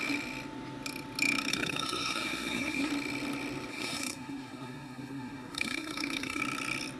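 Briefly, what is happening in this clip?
Wood lathe running with a steady hum while a skew chisel cuts a spinning juniper spindle. The cuts come in repeated passes of scraping shaving noise with short pauses between them.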